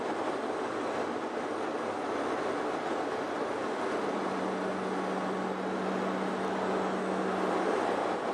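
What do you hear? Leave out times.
Steady rushing noise of airflow and jet engines inside an F/A-18 Hornet's cockpit in flight.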